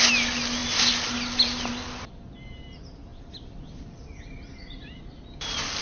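Outdoor ambience: a steady hiss with scattered short bird chirps and a faint low hum. About two seconds in, the hiss and hum cut out abruptly, leaving only faint chirps for about three seconds, then the hiss returns.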